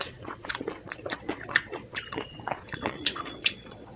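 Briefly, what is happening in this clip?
Close-miked crunching and wet chewing of dahi puri, the crisp fried puri shells filled with yogurt cracking between the teeth. Dense small crackles run throughout.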